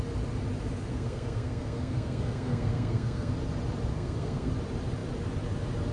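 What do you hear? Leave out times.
Steady low rumble and hum of tunnel car wash machinery, heard from inside the car's cabin as the car rides the conveyor toward the exit.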